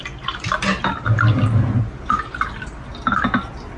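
Flower water poured from a glass bottle into a glass pitcher of water, splashing and dripping unevenly in short spurts.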